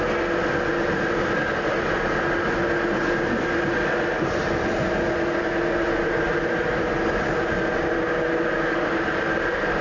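Ezh3 metro car running on the line, heard from inside the car: a steady rumble with several constant whining tones held throughout.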